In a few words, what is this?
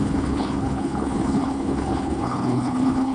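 tractor engine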